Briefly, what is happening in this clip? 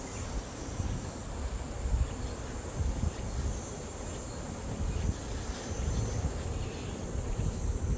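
Wind gusting on the microphone as a low, uneven rumble, with a steady high-pitched chorus of insects such as crickets.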